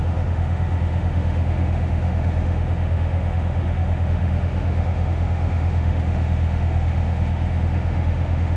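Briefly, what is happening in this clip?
Tractor diesel engine running steadily with an even low drone.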